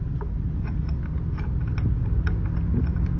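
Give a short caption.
Light, irregular clicks and ticks of a metal adapter plate being handled and lined up against the magneto side of a motorcycle engine, over a steady low hum.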